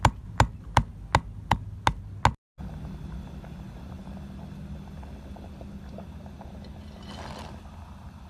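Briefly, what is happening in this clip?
Stone pestle pounding coriander and green chilies in a stone mortar.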